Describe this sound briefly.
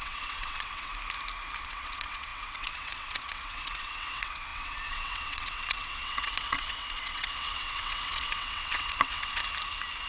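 Steady airflow noise in paraglider flight.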